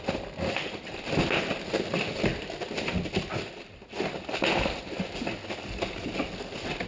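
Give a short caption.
Plastic air-pillow packaging and bubble wrap crinkling and crackling with sharp snaps as a Jack Russell terrier bites, shakes and paws at it. The racket comes in bursts, with two short lulls.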